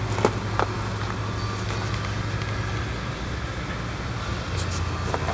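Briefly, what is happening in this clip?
An engine running somewhere in the yard, heard as a steady low hum that shifts a little in pitch.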